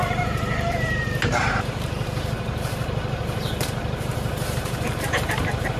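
A pickup truck's engine idling steadily, with one sharp knock about one and a half seconds in.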